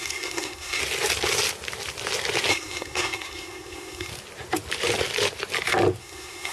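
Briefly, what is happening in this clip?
Irregular scraping and rustling of boots and clothing against pine bark as a man climbs down the trunk.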